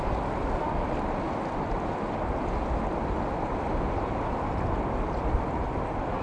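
Wind buffeting the microphone, a gusty low rumble, over the steady wash of ocean water.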